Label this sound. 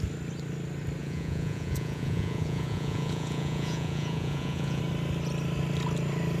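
engine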